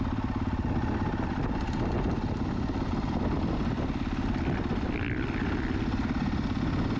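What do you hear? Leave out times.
Dirt bike engine running steadily.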